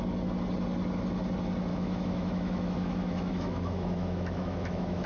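Scania R650's V8 diesel engine running at a steady note, heard from inside the truck's cab, with a few short sharp clicks about four and a half seconds in.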